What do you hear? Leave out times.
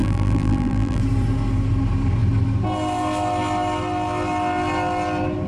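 Union Pacific freight locomotive horn sounding the grade-crossing warning as the train approaches: two long blasts, a short one and a long one.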